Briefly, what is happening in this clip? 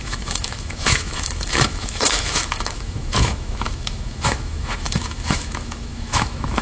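Soft white slime being squeezed, stretched and folded by hand, giving irregular sticky crackles and clicks with a few louder snaps spread through.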